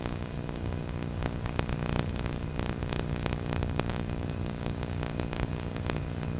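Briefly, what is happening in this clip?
Steady electrical hum with many overtones under a constant hiss, broken by scattered crackling clicks. No game sounds can be heard.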